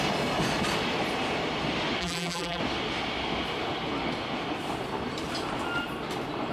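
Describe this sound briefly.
A freight train of mostly empty container flat wagons hauled by an EF210 electric locomotive rolls past at speed, with a steady rumble and the clickety-clack of wheels knocking over rail joints. The sound fades steadily as the train moves away.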